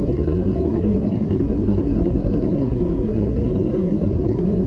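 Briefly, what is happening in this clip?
2011 Peterbilt semi truck's diesel engine heard from inside the cab, running steadily under load while driving.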